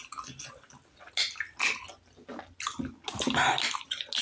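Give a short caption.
Close-up eating sounds: wet slurping and chewing of steamed momo dumplings and soup, in irregular short bursts.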